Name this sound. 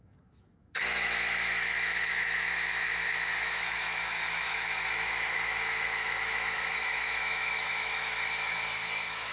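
air compressor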